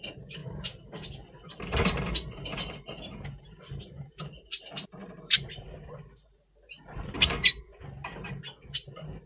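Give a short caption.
Red siskin giving short chirping call notes.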